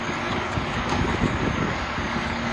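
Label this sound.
garbage truck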